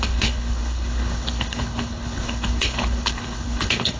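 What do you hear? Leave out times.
Flush-cut pliers snipping the excess wire leads of soldered components on a circuit board.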